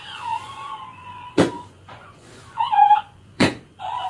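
High-pitched whining cries: one held for about a second and a half, then a shorter one near the end, with two sharp slaps in between.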